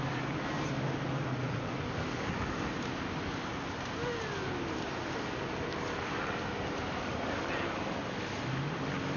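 Outdoor city ambience: a steady wash of traffic and crowd chatter, with a low engine hum near the start and again near the end.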